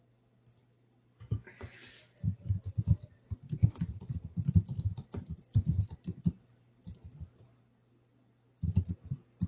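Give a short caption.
Typing on a computer keyboard.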